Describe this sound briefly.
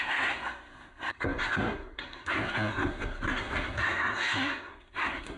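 Hand grout scraper raking out the joints between wall tiles: a run of rasping back-and-forth strokes with short pauses. It is clearing leftover mortar and tile-leveler tabs from the joints so the grout will adhere.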